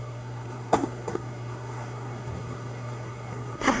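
A cat pawing at a cardboard pizza box: two light taps about a second in and a louder rustle near the end, over a steady low hum.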